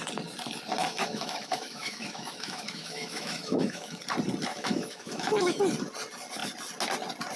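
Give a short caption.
Rigid plastic container and lid being handled: scattered sharp clicks and knocks of the plastic rim, with plastic film crinkling as it is peeled.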